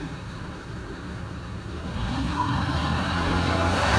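1993 Suzuki Carry kei truck's small three-cylinder engine idling, then from about halfway through pulling away and coming closer, its revs rising and the sound growing steadily louder.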